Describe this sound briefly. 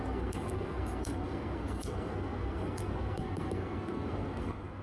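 Light clicks and taps of an Apple Pencil and its cardboard box insert being handled, several short sharp ticks spread out.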